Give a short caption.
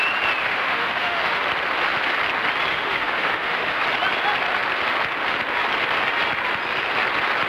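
Studio audience applauding, long and steady: the prolonged applause that greets the mystery challengers.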